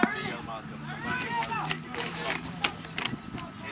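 Several people's voices calling out and talking, not close to the microphone, with a few sharp clicks or knocks in between.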